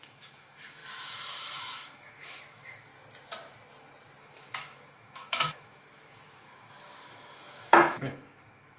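Cucumber being slid across a stainless-steel mandoline blade: a quick rasping stroke at the start and a longer one about a second in, then a few light knocks as the slices are gathered on the wooden board. Near the end a glass jar is set down on the wooden board with a sharp clunk, the loudest sound.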